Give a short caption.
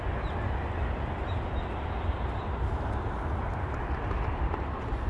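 Footsteps crunching through snow at walking pace, over a steady low rumble.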